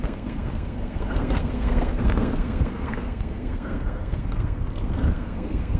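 Mountain bike riding fast over a dirt trail: wind buffeting the action camera's microphone over the rumble of knobby Maxxis tyres, with frequent sharp clicks and rattles from the bike over bumps.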